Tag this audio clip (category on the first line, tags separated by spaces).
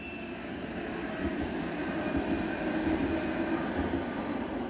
Sound effects > Vehicles
city tram public-transport